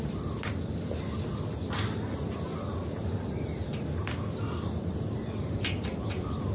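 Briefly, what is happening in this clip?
Outdoor garden ambience: a steady low background rumble with birds chirping here and there, broken by a dozen or so short sharp clicks.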